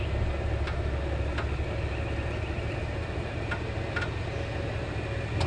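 Toyota LandCruiser 100 series engine running at a low idle as the four-wheel drive crawls slowly over deep ruts, with a few light clicks scattered through. The engine grows a little louder near the end.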